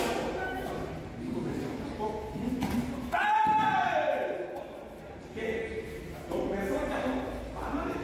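A man's loud, sharp karate shout (kiai), falling in pitch, about three seconds in, over murmured talk from a group; a single thud near the start.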